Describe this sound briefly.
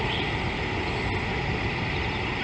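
African elephants rumbling close by.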